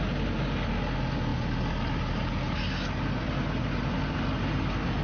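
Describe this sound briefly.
Diesel engine of a heavily loaded Thaco Forland truck running steadily under load as the truck works its way forward out of sandy mud.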